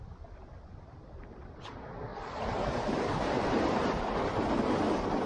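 Ocean surf close by: a wave breaks and its foamy wash hisses in over the rocks, swelling about halfway through and fading near the end.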